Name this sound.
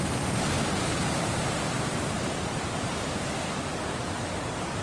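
ocean surf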